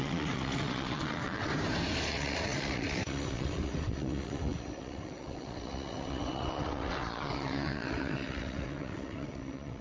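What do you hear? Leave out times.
Motor vehicles passing close by one after another, each swelling and fading, over a steady rumble.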